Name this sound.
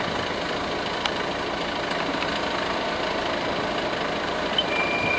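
tractor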